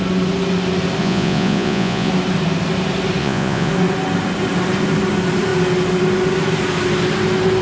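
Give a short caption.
Ride-on floor scrubber running: a steady motor hum over a wide hiss.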